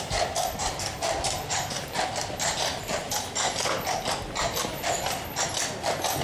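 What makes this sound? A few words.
footsteps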